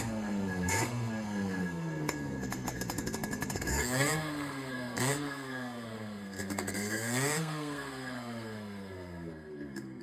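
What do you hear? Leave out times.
Yamaha RX100 two-stroke single-cylinder engines revved over and over at a standstill, the pitch shooting up and dropping back with each throttle blip.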